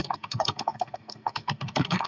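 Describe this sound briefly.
Typing on a computer keyboard.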